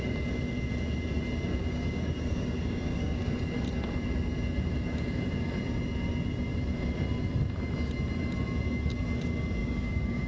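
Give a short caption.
Embraer ERJ-145's rear-mounted Rolls-Royce AE 3007 turbofans heard from inside the cabin on the takeoff run. The sound cuts in abruptly: a loud, steady rumble under a high, steady whine.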